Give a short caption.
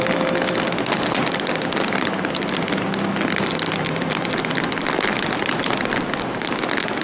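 Steady heavy rain with many sharp drop ticks.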